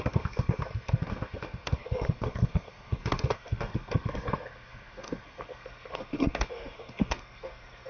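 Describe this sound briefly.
Typing on a computer keyboard.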